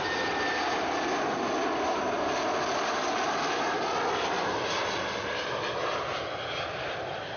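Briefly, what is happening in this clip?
Boeing 737-400's CFM56-3 turbofan engines on final approach, passing low overhead with the gear down.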